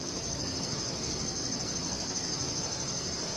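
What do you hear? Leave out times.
Crickets chirping in a dense, steady chorus: a high, continuous trill that hardly varies.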